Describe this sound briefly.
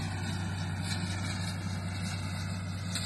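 Allis-Chalmers 185 diesel tractor engine running steadily under load as it pulls a hay mower-conditioner, its pitch wavering slightly.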